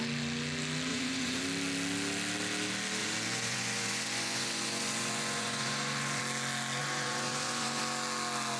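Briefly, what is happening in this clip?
Hot-rod V-8 pulling tractor engine running at high revs under load, dragging the weight-transfer sled.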